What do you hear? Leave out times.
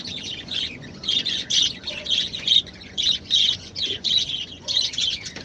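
Many small birds chirping and twittering continuously, a dense overlapping chatter of short high calls.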